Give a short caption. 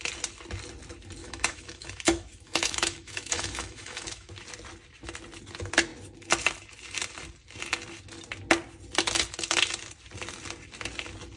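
Gym chalk blocks being crushed and crumbled by hand in a heap of chalk powder and broken pieces: irregular crisp crunches and snaps with soft crumbling in between.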